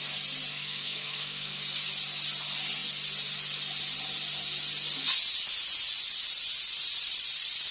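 Stovetop pressure cooker on a gas burner letting off steam with a steady hiss. A low hum underneath stops with a click about five seconds in.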